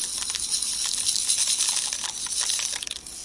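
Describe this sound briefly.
Tiny metallic craft beads rattling as they are shaken out of a small pot into a bowl of slime.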